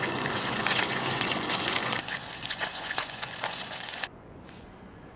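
Fish skin sizzling and crackling in hot oil as it fries and bubbles, a dense patter of little pops. It cuts off abruptly about three-quarters of the way through, leaving near silence.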